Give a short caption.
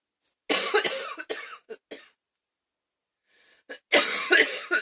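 A woman coughing hard in three fits, each a quick run of harsh coughs.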